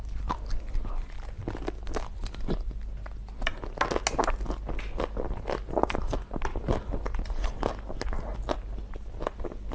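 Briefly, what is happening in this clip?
Close-up crunching and chewing of frozen chocolate-coated ice cream bars, the hard chocolate shell cracking in many quick, irregular crackles.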